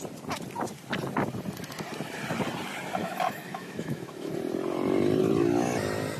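A motorcycle engine passes, growing louder to a peak about five seconds in and then easing off. Before it there is a scatter of short clicks.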